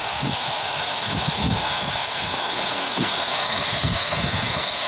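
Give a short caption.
Aerosol can of brake cleaner spraying with a steady hiss into a cylinder head's combustion chamber, filling it to check whether the valves leak.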